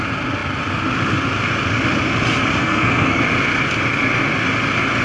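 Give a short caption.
Dual-sport motorcycle engine running steadily under way on a dirt trail, heard from on board the bike.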